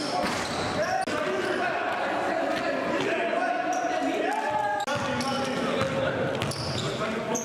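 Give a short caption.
Live sound of a basketball game in a reverberant gymnasium: a basketball bouncing on the hardwood floor amid players' voices and calls.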